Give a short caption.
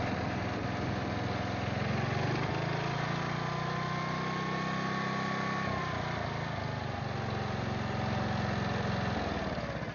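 Briggs & Stratton engine of a Jacobsen Homelite RMX 8E rear-engine riding mower running steadily.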